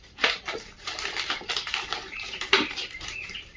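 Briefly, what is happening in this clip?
Small sticks of firewood being handled and laid into a wood-burning stone stove as the fire is lit.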